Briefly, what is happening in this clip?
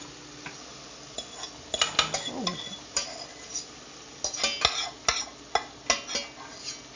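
A metal spoon scraping and clinking against an aluminium frying pan as onions, peppers and tomatoes are stirred, over a low sizzle.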